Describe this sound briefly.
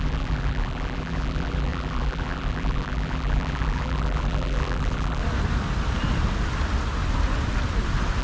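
Fountain jets splashing steadily into a lake, an even hiss of falling water, over a low rumble of wind.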